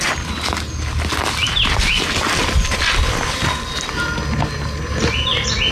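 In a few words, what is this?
RC crawler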